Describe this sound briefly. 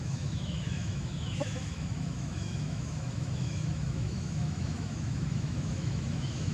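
Steady low outdoor rumble throughout.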